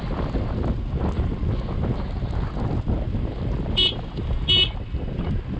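Wind buffeting the microphone over the low rumble of a motorcycle riding a rough gravel mountain road. About four seconds in, a horn gives two short toots less than a second apart.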